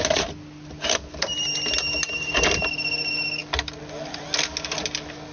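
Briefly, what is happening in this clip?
Panasonic NV-F65 VHS video recorder's mechanism taking in a cassette: a quick series of clicks and clunks with a brief high whine as the tape is drawn in and seated.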